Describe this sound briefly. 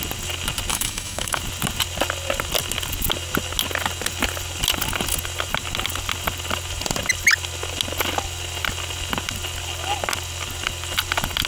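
Irregular crackles and short clicks scattered throughout, over a steady low hum.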